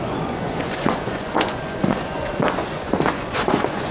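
Footsteps on a hard surface: a few separate steps, spaced at first, then coming closer together near the end.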